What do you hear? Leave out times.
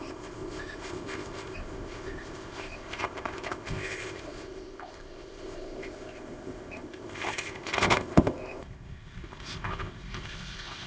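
A boat's motor humming steadily.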